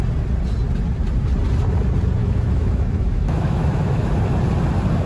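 Steady road and engine noise inside a van's cab while driving at motorway speed: a low rumble with hiss over it. About three and a half seconds in it abruptly becomes brighter and hissier.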